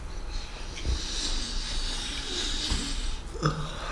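A man sniffing a crab stick held to his nose: one long breath in through the nose lasting about two seconds, as he smells the food.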